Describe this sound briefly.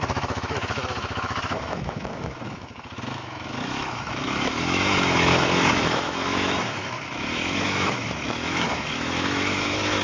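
Quad bike (ATV) engine revving up and down under changing throttle while riding, its pitch rising and falling over and over.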